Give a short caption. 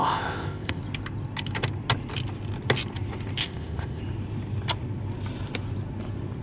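Scattered clicks and light rattles of a car's wiring harness and plastic connectors being handled under the dashboard.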